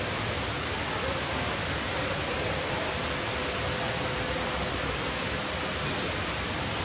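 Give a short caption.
Steady hiss of background noise with a faint, steady hum tone underneath.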